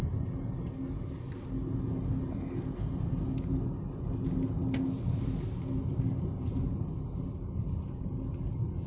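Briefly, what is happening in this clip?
Engine and road noise of a moving car heard inside its cabin.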